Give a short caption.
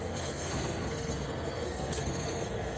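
Roll-on/roll-off ferry's engines running with a steady low rumble under an even rushing noise as the ship moves away from the pier.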